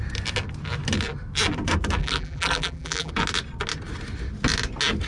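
Hands working a rubber EVAP hose onto its fitting on a charcoal canister under a Nissan Frontier: a string of short scrapes and rubs of rubber and plastic, about two a second.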